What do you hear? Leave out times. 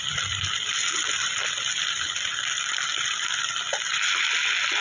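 Marinated chicken pieces sizzling as they fry in hot oil in a stainless steel pan.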